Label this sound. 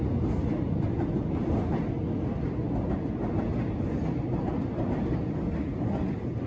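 train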